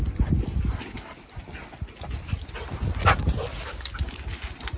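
Footsteps on coarse sand and granite rock, with a short scrape about three seconds in.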